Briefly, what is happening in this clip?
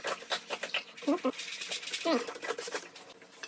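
Scattered light clicks and taps of glass jars and a mixing utensil being handled on a tabletop.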